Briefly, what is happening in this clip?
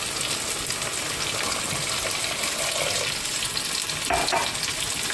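Black-eyed bean and potato curry sizzling steadily in a stainless steel pot, with water just added for the gravy.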